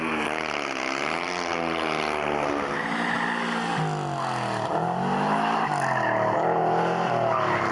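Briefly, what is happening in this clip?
Mitsubishi Lancer Evolution's turbocharged four-cylinder engine revving hard and repeatedly rising and falling in pitch as the car accelerates, shifts and brakes around a tight course, with tyre noise on wet tarmac.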